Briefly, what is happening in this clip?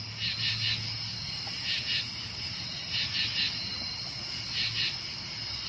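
Night-time chorus of crickets and other insects.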